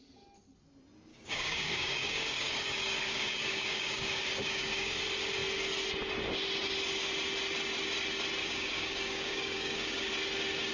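2021 Toyota Corolla hybrid's petrol engine starting about one and a half seconds in, then running steadily with a steady hum; the car is starting again after its hybrid-system fault codes were cleared. A single thump near the end.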